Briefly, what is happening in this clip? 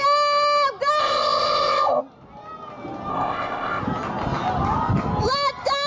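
A spectator yelling long, held shouts of encouragement at a runner.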